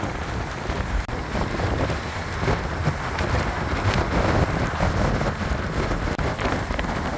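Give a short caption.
Wind buffeting the microphone in a MINI convertible driving with the roof down, over the car's road and engine noise.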